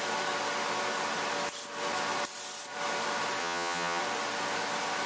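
Gravity-feed HVLP spray gun hissing steadily as compressed air atomizes automotive clear coat, with a few brief breaks in the spray.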